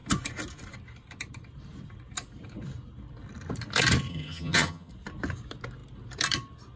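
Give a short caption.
Nut driver clinking against the nuts and metal bracket plate of a rotation motor as the bracket nuts are tightened: scattered sharp metallic clicks.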